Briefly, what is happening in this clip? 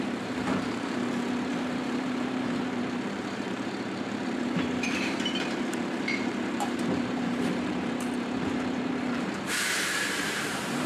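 A motor vehicle running steadily.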